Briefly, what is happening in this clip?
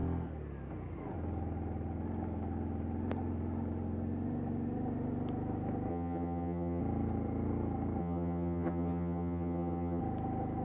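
Motorcycle engine running at a steady speed while riding.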